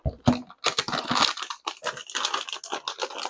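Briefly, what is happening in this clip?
Packaging being handled while engine parts are unboxed.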